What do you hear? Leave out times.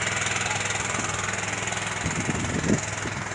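Engine of a wooden motor-sailer boat running at a steady low chug as it passes close by.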